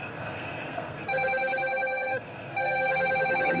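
A telephone ringing: two trilling rings, each about a second long with a short gap between, over a steady background noise.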